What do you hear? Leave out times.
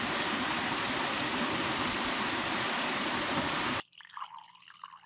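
Mountain stream rushing steadily over rocks.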